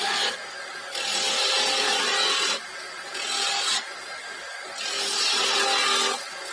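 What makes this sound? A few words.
wood lathe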